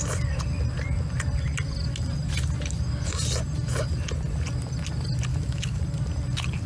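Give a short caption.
Eating a whole grilled fish by hand: skin and flaky flesh being picked and torn apart, with biting and chewing heard as many short, irregular clicks over a steady low rumble.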